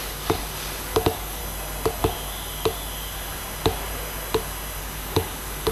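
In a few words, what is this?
computer mouse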